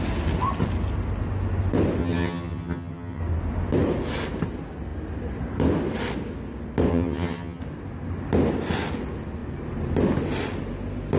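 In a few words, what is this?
fireworks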